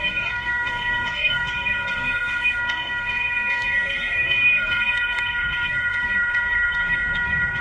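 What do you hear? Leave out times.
Railroad grade-crossing warning bell ringing without a break, a fast run of evenly repeated metallic strokes on one bright, ringing pitch, sounding while the crossing gates are down for an approaching train.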